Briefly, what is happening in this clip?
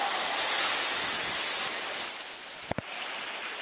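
Waterfall rushing as a steady hiss of falling water.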